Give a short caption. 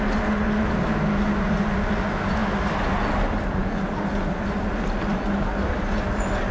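Steady wind rumble and rolling road noise picked up by a bicycle-mounted action camera while riding.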